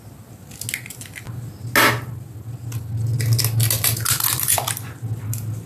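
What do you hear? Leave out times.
A sharp crack of an egg struck on a glass bowl.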